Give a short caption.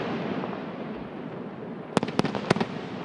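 Aerial fireworks shells bursting in quick succession: many sharp bangs over a continuous rumble.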